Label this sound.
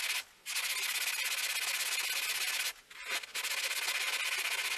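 sanding sponge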